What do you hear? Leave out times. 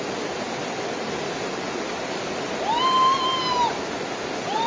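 Steady rush of a waterfall pouring into a rocky swimming pool.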